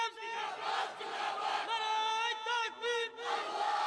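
Men's voices chanting or calling out together, loud and pitched high, carried over a public-address system. The held calls are broken by two short gaps.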